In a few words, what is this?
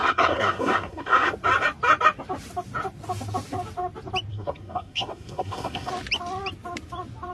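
chicken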